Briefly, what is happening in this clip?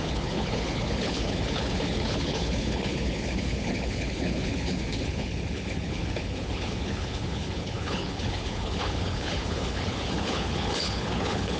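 Diesel locomotive engine running in a steady low rumble while shunting, growing gradually louder.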